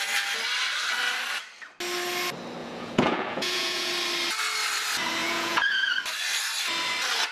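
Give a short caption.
Wood being worked on a plywood stool seat in a string of short, abruptly changing pieces: wood rubbing and scraping, and a cordless drill driving screws into the plywood.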